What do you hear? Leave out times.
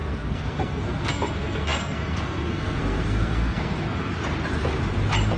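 Passenger coaches of a departing express train rolling slowly past, a steady low rumble broken by sharp clicks in pairs as the wheels cross the rail joints, three pairs in all.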